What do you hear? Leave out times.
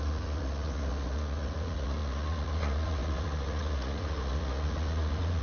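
Diesel engines of heavy earthmoving machinery, an excavator and a bulldozer, running steadily with a deep hum that changes level a few times. A few sharp knocks stand out over the engine noise.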